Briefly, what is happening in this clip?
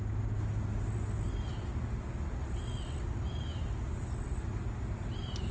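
Outdoor ambience.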